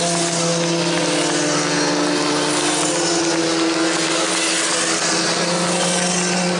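Racing sport motorcycles' engines running hard at high revs: a loud, steady engine note with a slight rise in pitch around the middle.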